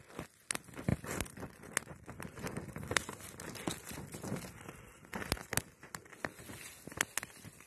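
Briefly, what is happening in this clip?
Small fire of dry leaves, bark and dead twigs crackling as it catches, with many irregular sharp snaps.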